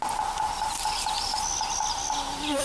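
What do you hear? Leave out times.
Pileated woodpecker knocking into a rotting tree as it digs for insects.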